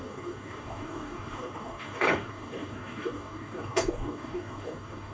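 Water spinach frying in a stainless steel pan with a low, steady sizzle, broken by two sharp metal clanks against the pan, one about one and a half seconds in and another about three and a half seconds in.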